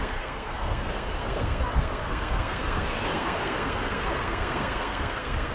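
Beach ambience: a steady wash of noise with a low rumble underneath and faint, indistinct voices of people around.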